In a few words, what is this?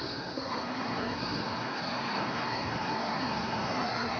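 RC airplane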